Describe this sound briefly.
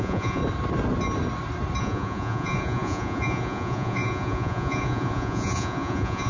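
EMD F40-series diesel locomotive running as it moves slowly past.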